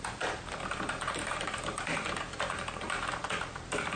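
Typing on a Logitech MX Mechanical Mini keyboard with red linear switches: a run of irregular key clacks, several a second, a bit loud.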